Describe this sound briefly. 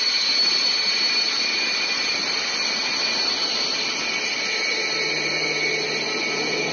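Sukhoi twin-engine jets running on the ground: a loud steady jet hiss with high turbine whines.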